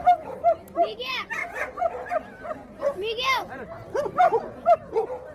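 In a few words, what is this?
dog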